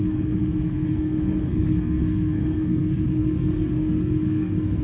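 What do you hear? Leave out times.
Cabin noise of an Airbus A330-300 taxiing, heard from a seat over the wing: a steady engine rumble with one constant low hum running through it.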